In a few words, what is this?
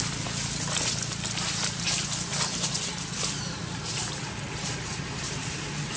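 vehicle engine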